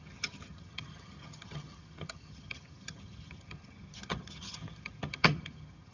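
A few scattered small clicks and taps of plastic and a thin screwdriver as the interior door handle surround is prised out of the Land Cruiser's door trim, the sharpest click near the end.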